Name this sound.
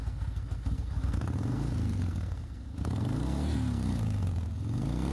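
motorcycle exhaust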